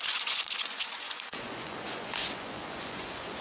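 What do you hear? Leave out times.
Paper instruction sheet rustling and crinkling as it is handled and folded, in three bursts.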